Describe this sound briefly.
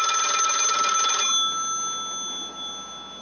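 Telephone bell ringing.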